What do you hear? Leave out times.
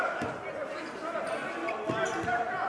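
Game sound in a gymnasium: a basketball bouncing on the hardwood floor in a run of sharp knocks, under a steady mix of players' and spectators' voices calling out.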